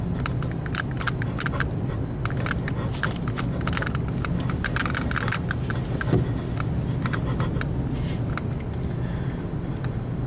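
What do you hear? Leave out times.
Night ambience: crickets chirring in one steady high tone over a low, steady rumble.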